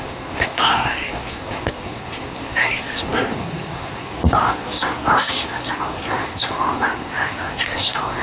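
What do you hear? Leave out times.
A woman whispering softly, in short breathy bursts.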